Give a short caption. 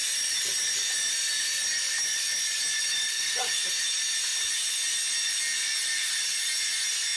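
Angle grinder cutting through a metal pipe: a steady, high-pitched whine of the disc in the metal.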